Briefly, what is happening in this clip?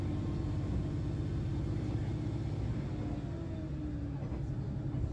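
Inside the cabin of a KiHa 110 series diesel railcar running along the line: a steady low drone of the diesel engine and wheels on rails, with faint whining tones that glide slowly in pitch.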